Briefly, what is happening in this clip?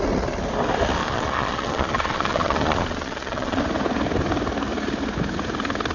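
Helicopter flying low overhead.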